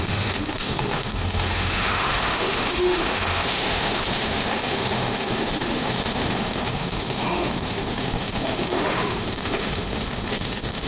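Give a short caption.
Egg with sliced chillies sizzling steadily in hot oil in a metal frying pan, with a metal spatula scraping and clicking against the pan as the egg is pressed and turned.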